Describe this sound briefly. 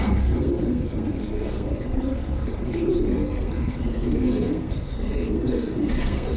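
Pigeons in a loft.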